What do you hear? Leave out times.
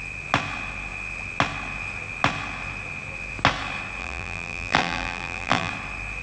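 Crickets trilling steadily.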